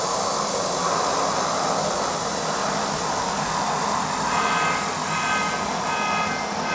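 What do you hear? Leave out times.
Steady outdoor rushing noise.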